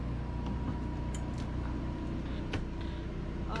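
Motorhome air conditioner running with a steady hum, and a few light knocks of movement about a second and a half and nearly three seconds in.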